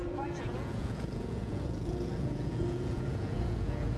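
Busy city street ambience: motor traffic running steadily, with indistinct voices in the background.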